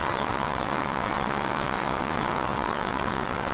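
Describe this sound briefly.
Outdoor city ambience: a steady hum of distant traffic, with many small birds chirping throughout.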